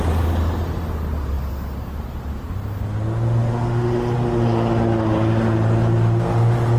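Road traffic over a railroad crossing: a low hum from a car moving away, then a minivan's engine and tyres growing louder as it approaches across the tracks from about two and a half seconds in.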